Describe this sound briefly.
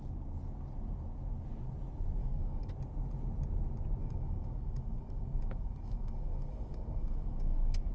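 Cabin noise of a Mercedes-Benz C300 BlueTEC Hybrid driving at speed: a steady low rumble of its 2.1-litre four-cylinder diesel and the tyres on the road.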